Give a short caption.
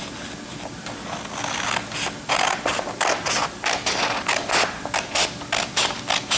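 Scissors cutting through a sheet of printer paper. A few faint isolated clicks.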